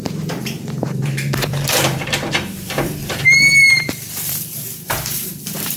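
Doors and a door lock being handled: several sharp clicks and knocks, a short high squeal about halfway through, and a heavier knock near the end.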